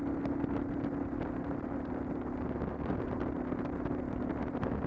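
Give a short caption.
Motorcycle on the move, engine running at steady road speed under heavy wind noise on the camera microphone.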